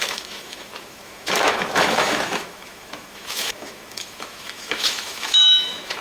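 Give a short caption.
Repeated bursts of rustling and crunching from potting soil and its plastic bag being handled, with loose soil packed around a potted camellia over newspaper.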